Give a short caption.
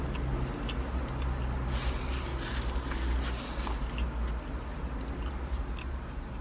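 A man chewing a mouthful of plant-based burger, with scattered small clicks, over a steady low rumble.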